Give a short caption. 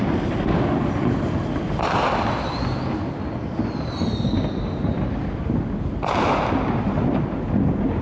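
Fireworks going off all around: a constant low rumble of distant bangs.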